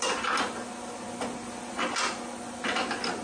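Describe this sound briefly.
Metal wrench clicking and clinking on a nut as the nut is backed off a stud in a car's fender arch, in a dozen or so irregular sharp clicks, over a faint steady hum.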